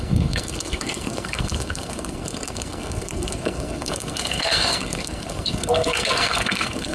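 Water in a metal basin splashing, trickling and dripping as live eels are handled and lifted out, with two louder splashes about four and a half seconds in and again a second or two later.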